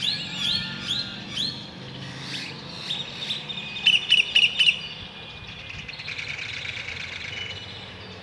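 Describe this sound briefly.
Several wild birds calling and singing at once: repeated chirps, rising whistled notes and fast rattling trills, over a low steady background rumble.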